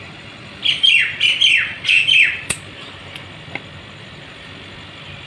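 A bird calling: a quick run of about six falling notes lasting under two seconds, followed by a single sharp click.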